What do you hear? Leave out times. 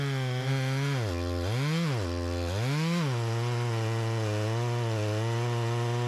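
Two-stroke chainsaw cutting wood, held at full throttle for long stretches.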